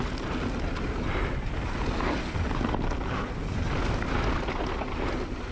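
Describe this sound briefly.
Wind buffeting a camera microphone over the rumble of mountain-bike tyres rolling fast on a dusty dirt trail.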